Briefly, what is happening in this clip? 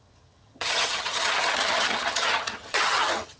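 A string of short workshop handling sounds: a rag rubbing over a cast-iron bandsaw casting, and small metal parts clattering in a steel muffin tin.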